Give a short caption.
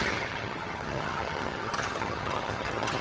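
Ice hockey play: several sharp clacks of sticks and puck.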